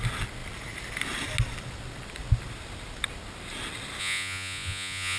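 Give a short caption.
Low rumble of wind on the camera microphone, with a few sharp clicks.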